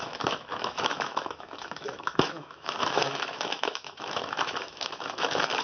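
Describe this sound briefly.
Plastic snack bag crinkling and crackling as it is handled and pulled at, being hard to open.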